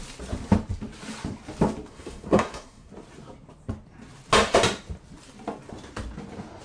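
Cardboard trading-card boxes being handled: a string of scrapes, rustles and clicks as a box is opened, an inner box lifted out and set down, loudest about four seconds in.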